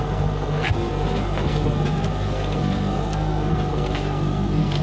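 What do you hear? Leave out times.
Outboard motor running steadily as the boat pushes through thin ice and slush, with a few scattered sharp clicks and knocks of ice against the hull.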